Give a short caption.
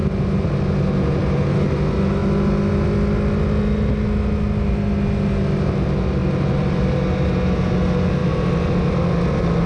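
Sport motorcycle engine running steadily at road speed, its note drifting up and down a little with the throttle, under heavy wind rush and buffeting on the microphone.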